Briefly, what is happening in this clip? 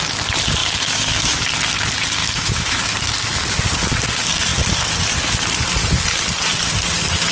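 Off-road vehicle's tyre rolling slowly through wet mud and gravel, a dense steady crackling hiss, with the engine running at low revs underneath.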